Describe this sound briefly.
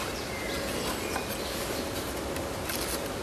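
Thin green twigs handled and bent around a stick frame: faint rustling with a few light, sharp clicks and snaps spread through. Birds chirp faintly in the background.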